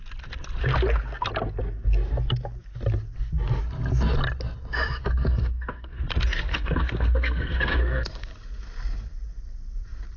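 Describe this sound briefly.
Water splashing and gurgling in irregular bursts over a low rumble, as of movement through a shallow creek.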